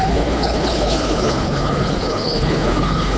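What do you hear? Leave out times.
Go-kart running at speed, heard from on board, its motor pitch rising and falling again and again as it speeds up and slows down, over a steady low rumble.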